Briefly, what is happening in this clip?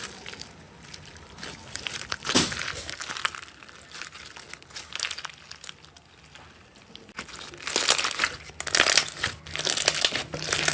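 Foam-bead slime (floam) squeezed and stretched by hand: dense crackling and popping.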